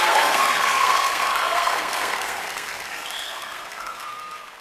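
Crowd applause with a few voices calling out over it, fading out steadily.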